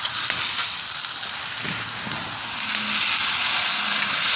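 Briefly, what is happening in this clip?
Sausages sizzling on a grill over hot coals in a Bushbox folding stove.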